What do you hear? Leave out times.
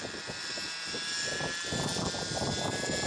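Radio-controlled Raptor model helicopter's nitro glow engine and rotors running, spooling up.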